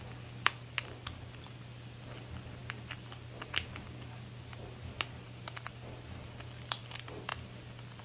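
Gray squirrel gnawing on a thin wooden stick: faint, irregular sharp clicks and scratches from its teeth, over a low steady hum.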